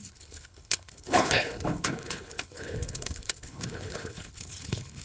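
Freshly lit twig kindling crackling in a small wood stove's open firebox, with scattered sharp pops. About a second in there is a louder burst of rustling and snapping as a hand pushes twigs into the fire.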